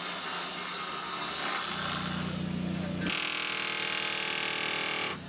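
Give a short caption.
Cordless impact wrench running in a series of bursts as bolts are spun off a Ford Bronco's suspension and axles during teardown. Two steady low hums come in between the bursts.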